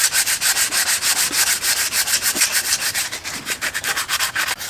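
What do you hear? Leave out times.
An angle grinder with a sanding pad grinds a steel knife blade, its motor whining steadily under the scraping.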